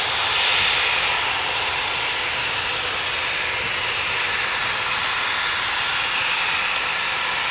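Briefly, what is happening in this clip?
Boeing 737 MAX 9's CFM LEAP-1B turbofans at takeoff thrust during the takeoff roll and lift-off, a steady rushing jet noise.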